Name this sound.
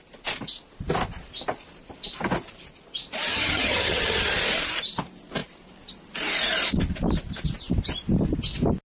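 cordless drill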